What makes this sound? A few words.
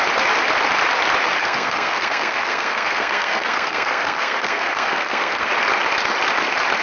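audience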